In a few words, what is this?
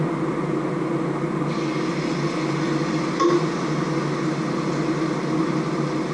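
frying pan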